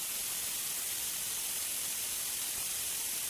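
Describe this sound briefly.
An angle grinder cuts through the steel stem of an old engine valve.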